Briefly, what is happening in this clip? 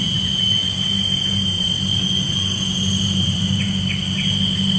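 Steady high-pitched drone of insects, crickets or similar, holding on several unchanging tones, over a low steady hum.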